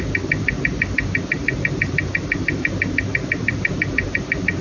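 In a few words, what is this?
watch tick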